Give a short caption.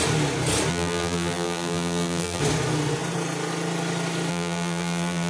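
Yamaha Vega ZR 115's four-stroke single-cylinder engine running with its carburetor's vacuum-leak damage patched with steel epoxy.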